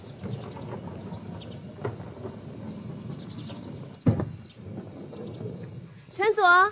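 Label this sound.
woman's voice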